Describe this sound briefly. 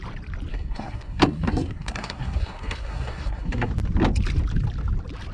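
Wind rumbling on the microphone and choppy water slapping against the wooden hull of a small fishing boat, with frequent short knocks and splashes.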